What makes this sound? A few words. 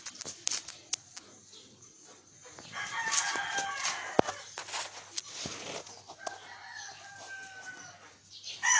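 rooster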